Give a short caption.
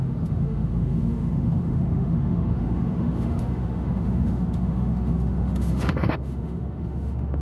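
A car's cabin: first a low steady hum with scattered clicks and knocks.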